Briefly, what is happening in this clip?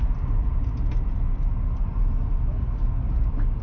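Cabin noise of a Chinese high-speed train running at speed: a steady low rumble with a faint steady whine above it.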